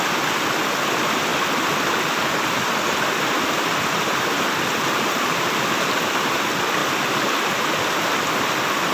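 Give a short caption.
Shallow rocky stream rushing and splashing over boulders in small cascades, a steady, unchanging water sound.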